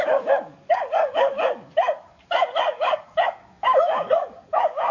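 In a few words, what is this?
dog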